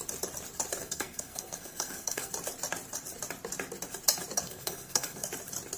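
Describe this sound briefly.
Wire whisk beating wet chocolate cake batter in a stainless steel bowl, the wires ticking and scraping rapidly against the bowl.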